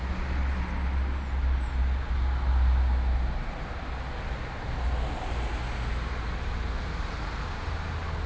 Bavariaring, Ludwigsvorstadt-Isarvorstadt - on the road
Walking on the road, Bells, Traffic Sound, The sound of traffic lights